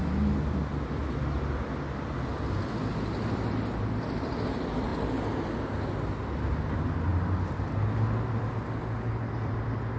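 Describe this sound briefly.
Steady outdoor background noise: a constant low rumble with a hiss above it and no distinct events.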